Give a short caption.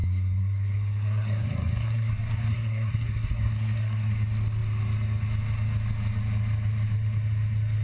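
On-board sound of a sport motorcycle's engine running under way. It pulls at steady revs.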